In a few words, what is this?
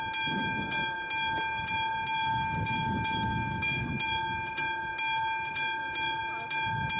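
crossing bell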